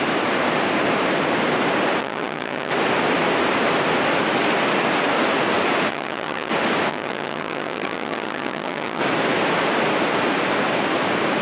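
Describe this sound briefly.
Ocean surf on a beach: a steady, even rush of breaking waves, with no single wave standing out.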